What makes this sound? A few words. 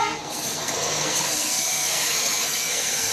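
vehicle horn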